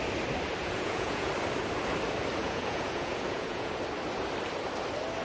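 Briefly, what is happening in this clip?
Ocean surf breaking and washing up the beach: a steady, even rushing hiss.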